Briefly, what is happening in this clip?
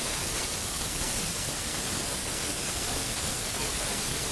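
Plasma cutting torch on a profile cutting machine cutting steel plate: a steady, full hiss of the arc and gas flow.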